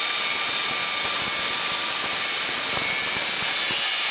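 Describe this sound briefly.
Evolution Rage 210 SMS sliding mitre saw's multipurpose blade cutting through a metal crutch tube, the motor running steadily at full speed with a high whine.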